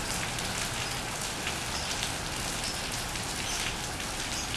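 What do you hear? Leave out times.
Steady rain falling on an iron roof and wet paving.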